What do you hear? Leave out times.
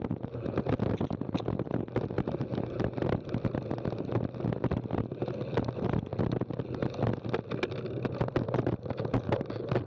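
Mountain bike descending fast over a rocky, loose-gravel singletrack: a continuous crunch and rattle of tyres on stones and the bike shaking over the rough ground, full of dense irregular clicks and knocks, with wind buffeting the microphone.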